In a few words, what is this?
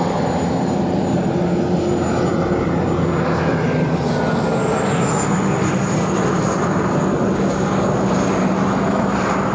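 turbine engine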